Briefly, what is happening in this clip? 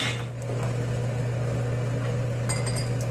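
Kimchi fried rice sizzling in a frying pan over a steady low hum.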